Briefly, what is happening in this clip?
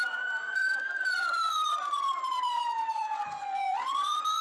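A fire truck's siren wailing loudly.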